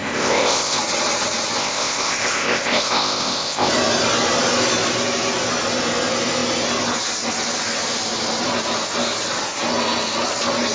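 A handheld electric dust cleaner switches on and runs steadily, a motor hum under the rush of air through its nozzle, as it clears dust from a laptop motherboard and its cooling fan.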